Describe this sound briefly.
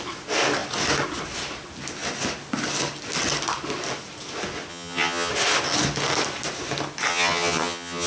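Hands kneading and squeezing damp bird sand mixed with corn starch, water and oil in a thin plastic tub: irregular gritty crunching and scraping, with the tub crinkling under the hands.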